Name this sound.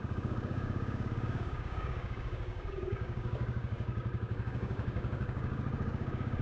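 motorcycle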